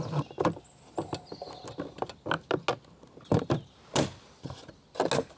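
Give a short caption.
Hard plastic dry verge caps being handled and fitted against roof tiles: an irregular run of clicks and knocks.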